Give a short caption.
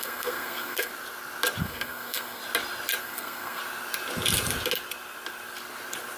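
Small, irregular metallic clicks of a thin Peterson Gem hook pick lifting the pin stacks in a brass padlock's seven-pin cylinder while a tension wrench holds turning pressure on the core.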